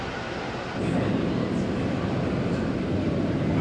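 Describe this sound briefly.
Ambient noise on and around a car ferry: wind on the microphone, a low engine hum and indistinct voices, switching abruptly several times as short clips follow one another.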